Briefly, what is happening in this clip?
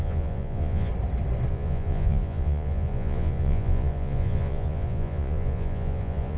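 Road and engine rumble heard from inside a vehicle's cabin while driving on a highway, with cabin rattles and creaks and occasional knocks.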